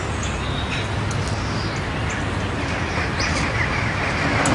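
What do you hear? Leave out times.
Outdoor ambience: birds chirping here and there over a steady background hiss.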